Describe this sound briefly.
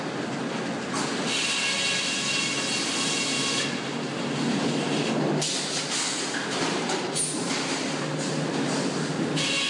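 Sawmill circle headsaw, fed by a shotgun-feed carriage, making repeated cuts through a log.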